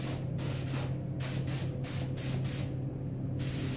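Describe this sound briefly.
Gravity-feed compressed-air paint spray gun hissing as it sprays.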